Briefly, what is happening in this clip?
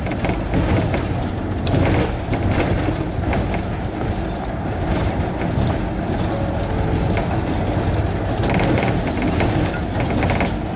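MAN articulated city bus moving off from a stop.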